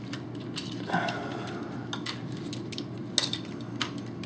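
Plastic parts of a custom Transformers Devastator action figure being handled and shifted, giving a few scattered faint clicks and rattles.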